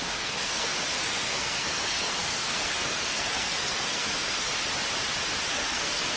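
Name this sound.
firecrackers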